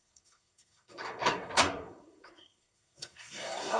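A door being opened: a rush of scraping noise with a sharp knock near the middle. Near the end, a drawn-out voice begins.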